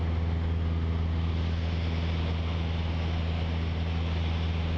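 Cessna 172's piston engine and propeller droning steadily in flight, heard inside the cabin, with a low, constant hum under a hiss of airflow.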